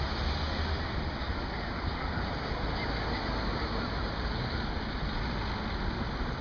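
Steady city street ambience: distant road traffic as an even wash of noise with a low rumble underneath, no single event standing out.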